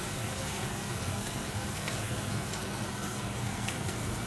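Steady sizzling from a hot griddle pan frying tortillas for quesadillas, hot enough that they are burning, over a steady low hum.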